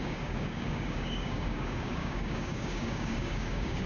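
Container wagons of a waste freight train rolling past at close range: a loud, steady rumble of steel wheels on rail.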